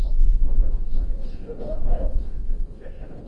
Buzludzha, Bulgaria, Drone - In front of Buzludzha - monologue
A security man is reasoning on Bulgarian about the building and the state of the society in Bulgarian. The swallows are singing, some cars in the background of austrian tourists... this is a recording with two microphones
Стара Загора, Бългaрия